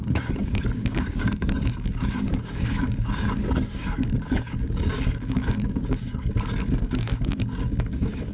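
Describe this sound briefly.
Loud, steady low rumble with many clicks and knocks on a camera carried along a rough trail among mountain bikes: wind and handling noise on the microphone, with rattling from the bikes and trail.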